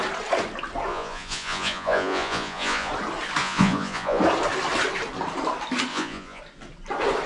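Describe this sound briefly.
Water sloshing and splashing in irregular stretches.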